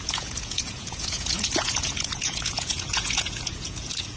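Water trickling and splashing around a mesh keep net full of freshly caught river fish, with irregular small splashes and drips.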